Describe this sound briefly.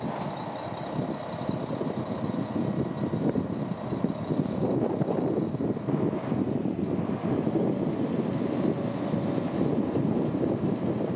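1999 Mack RD688S tri-axle dump truck's diesel engine running steadily as the dump body is raised.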